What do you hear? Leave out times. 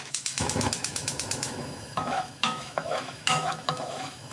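Scallions, carrot and shiitake mushrooms stir-frying in olive oil in a stone-coated nonstick pan, stirred with a wooden spatula. It starts as scattered clicks and taps.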